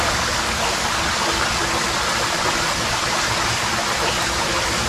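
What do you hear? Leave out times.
Steady rushing outdoor ambience, like flowing water, with no clear single event.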